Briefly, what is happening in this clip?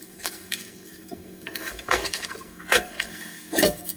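Clicks, knocks and light clatter of kitchen things being handled and set down: a rice cooker placed on a table, plastic containers and an overhead cabinet door opened.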